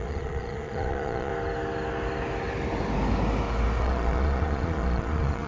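Church tower bell ringing, struck again about half a second in, its hum carrying on throughout. A low rumble swells and fades through the middle, and insects chirp steadily in the background.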